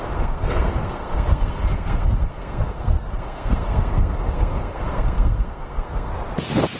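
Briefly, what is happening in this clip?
Outdoor ambience.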